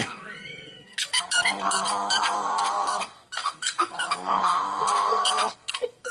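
Chihuahua growling with its teeth bared, in two long, steady growls of about two seconds each with a short break between.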